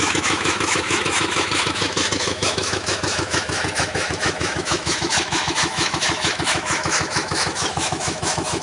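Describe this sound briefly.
Powered chaff cutter running and chopping bundles of dry fodder stalks, a fast, even run of chops over the machine's steady drive.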